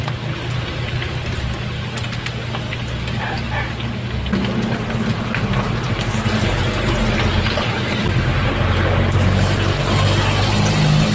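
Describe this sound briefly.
Oil sizzling in a wok over a steady low hum, with a few light spatula scrapes and taps against the pan.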